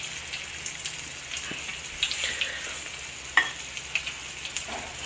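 Hot oil in a frying pan sizzling faintly, with scattered small crackles, as a breaded hellgrammite fries in it. A sharper click about three and a half seconds in.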